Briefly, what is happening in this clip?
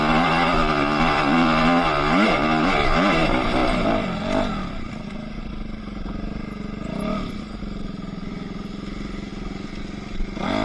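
Enduro motorcycle engine being ridden, revving up and easing off again and again.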